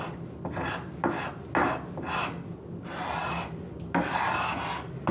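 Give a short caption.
A brush and gloved hands scrubbing chemical paint stripper over the painted wooden frame of a chair. It starts with soft rubbing.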